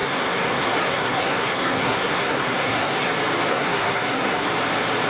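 2010 Toyota Camry's 2GR-FE 3.5-litre V6 with 161,500 miles, idling steadily while warming up from a cold start.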